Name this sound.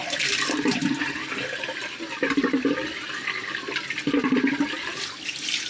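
water tap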